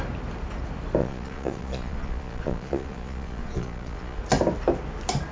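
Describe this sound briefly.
Chopsticks clicking and tapping against bowls and dishes during a meal: scattered light clicks.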